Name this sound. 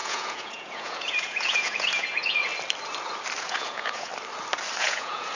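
bird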